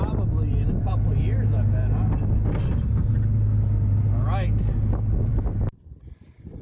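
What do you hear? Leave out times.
Bobcat E42 mini excavator's diesel engine running, heard from inside the cab as a loud steady low drone.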